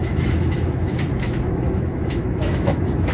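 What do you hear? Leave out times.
Steady low rumble of distant traffic, with a dog barking in the distance.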